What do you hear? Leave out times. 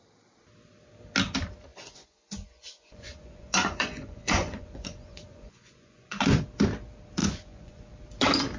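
Large plastic building blocks and marble-run track pieces being handled and pressed together: bursts of clicking and clattering, with brief pauses between them.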